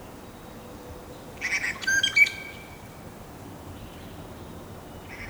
Juguang Rd., Xindian Dist. - Bird calls
Outside prison, Bird calls, Aircraft flying through, Traffic Sound
Zoom H4n + Rode NT4
New Taipei City, Taiwan